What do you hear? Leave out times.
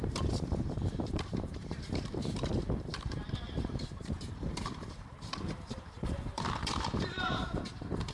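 Frontenis ball being struck by rackets and cracking off the court walls: many sharp knocks at uneven intervals in a rally.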